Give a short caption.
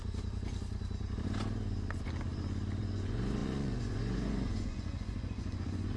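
Polaris RZR Turbo S side-by-side's turbocharged twin-cylinder engine revving up and dropping back over and over.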